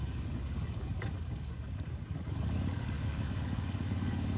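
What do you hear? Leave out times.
Motorcycle engines running as a group of bobber motorcycles rides along, heard from one of the moving bikes.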